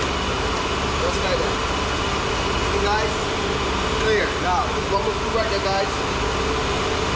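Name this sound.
machinery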